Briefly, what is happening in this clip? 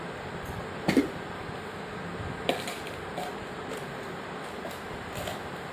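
A few scattered taps and knocks.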